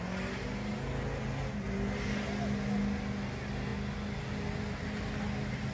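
Diesel pickup truck engine held at high, steady revs under full load during a truck pull, a continuous drone with only slight wavering in pitch.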